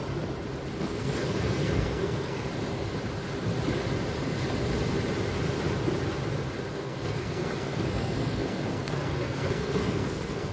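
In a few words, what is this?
sea waves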